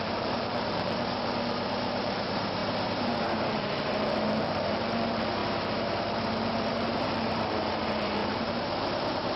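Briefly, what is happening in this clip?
Case 420 skid-steer loader's engine running loud and steady, its pitch dipping and rising a little as the machine is driven and its lift arms raise the bucket.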